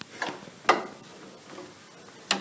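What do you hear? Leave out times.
A few light metallic clicks and knocks from a homemade winch's belt-clutch engaging arm and linkage (a salvaged MTD drag link) being worked back and forth by hand, shifting the idler pulley against the belt.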